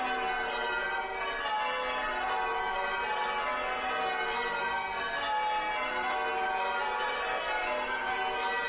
Bell ringing practice at St Mary & St Laurence Church in Bolsover